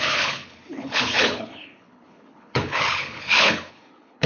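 Metal scraper blade drawn across freshly filled holes in a ceiling, scraping off the excess filler to leave it flush. Four rasping strokes, roughly one a second, with short pauses between them.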